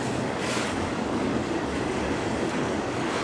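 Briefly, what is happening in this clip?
Double-stack intermodal freight train rolling past steadily: a continuous rush of steel wheels on rail from the loaded well cars.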